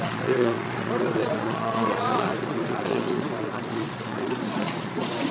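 Indistinct voices of people calling out at a distance, with no clear words, over a low steady hum.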